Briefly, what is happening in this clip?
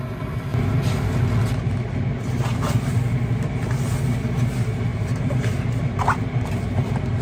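Steady low hum of room or appliance noise, with a few scattered knocks and clinks as glasses and dishes are handled in a kitchen sink.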